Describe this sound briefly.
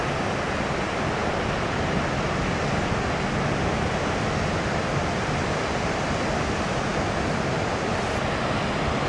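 Ocean surf breaking and washing, with wind blowing across the microphone.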